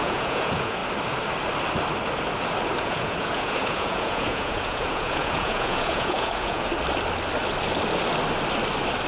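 Whitewater river rapids rushing: a steady, even noise of churning water.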